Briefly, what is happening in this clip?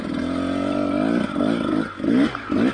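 Dirt bike engine ticking over quietly.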